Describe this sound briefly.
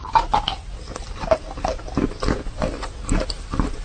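Close-miked biting and chewing of a wet block of sawn Belgorod chalk.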